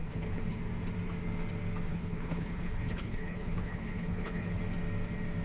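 Farm tractor engine running steadily under way, heard from inside the cab, with light rattles and creaks from the cab as it rolls across the corn rows.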